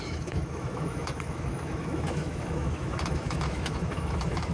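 A vehicle's steady low rumble, heard from inside the cabin as it drives over a rough dirt track, with a few sharp knocks from the bumps.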